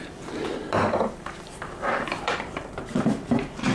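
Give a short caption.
Hard plastic hose fittings and parts knocking and clattering as they are handled against a plastic water-heater housing: several separate sharp knocks.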